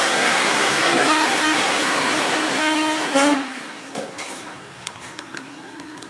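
Loud, steady rushing noise through the open doors of a 2007 Schindler hydraulic lift, cut off about halfway through by a thump as the doors shut. A few light clicks follow over a quieter, steady low hum inside the car.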